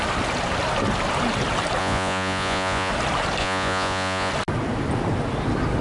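A small stream running fast down a stone-walled channel, a steady hiss of rushing water. About four and a half seconds in it cuts off abruptly and gives way to a duller outdoor background with low wind rumble on the microphone.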